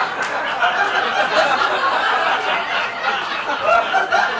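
Live theatre audience laughing loudly, a dense crowd laugh that eases off a little near the end.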